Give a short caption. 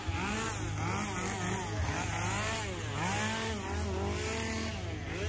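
An engine revving up and down over and over, over a steady low drone.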